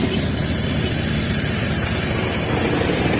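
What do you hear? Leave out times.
A 4x4 off-road vehicle's engine running steadily, heard from inside the cab.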